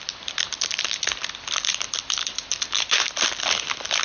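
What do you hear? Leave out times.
Trading card wax pack wrapper crinkling and tearing as it is opened by hand.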